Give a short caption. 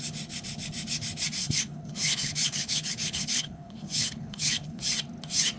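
Edge of a phenolic countertop-laminate wing template being worked down by hand with an abrasive tool. It comes as runs of quick short strokes.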